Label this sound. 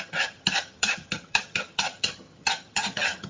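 chopsticks on wok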